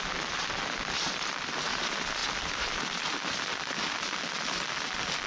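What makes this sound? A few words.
rain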